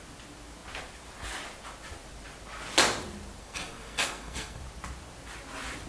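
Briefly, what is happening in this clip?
Irregular knocks, taps and rustles of hand-painting on a wall.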